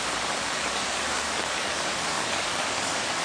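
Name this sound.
rain and floodwater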